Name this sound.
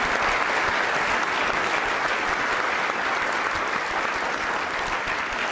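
applause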